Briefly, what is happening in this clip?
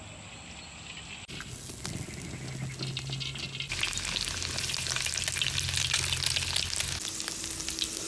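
A few light taps as slices are dropped into an empty pan, over a steady high insect drone.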